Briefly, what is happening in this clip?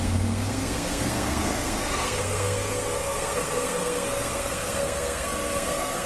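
Stock, naturally aspirated 5.7 L HEMI V8 with stock exhaust making a wide-open-throttle pull on a chassis dyno.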